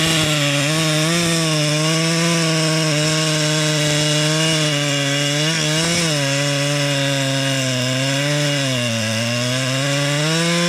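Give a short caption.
Husqvarna 394XP two-stroke chainsaw running at high revs while it cuts into the base of a standing klumpit tree trunk.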